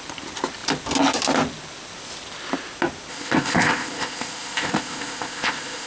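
Scattered clicks and taps of a screwdriver working screws into a car audio amplifier's metal heatsink bar, fastening the MOSFETs back down. A quick cluster of clicks comes about a second in, then single clicks every second or so.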